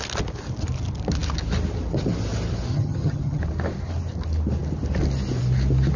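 Handling noise from a phone camera held against plastic packaging: rubbing and a few scattered knocks over a steady low rumble.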